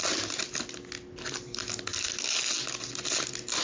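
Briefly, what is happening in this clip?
Foil wrappers of 2008 Donruss Elite Extra Edition baseball card packs crinkling and tearing as the packs are opened by hand. The sound comes in repeated bursts.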